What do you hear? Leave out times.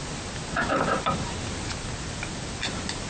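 Small metallic clicks and taps of a steel pick prying valve keepers out of a valve spring compressor tool.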